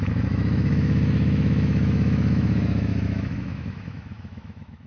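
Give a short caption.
Yamaha XV950 Bolt motorcycle's air-cooled V-twin through a Miller aftermarket exhaust.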